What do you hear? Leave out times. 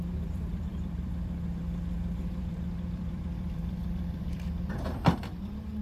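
Truck engine running steadily.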